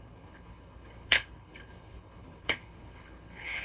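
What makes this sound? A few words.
stamp block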